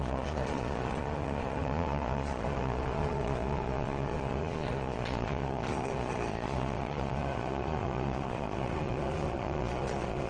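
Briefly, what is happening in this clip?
Bus engine and road noise heard from inside the bus as it drives along: a steady low rumble with a faint steady whine over it.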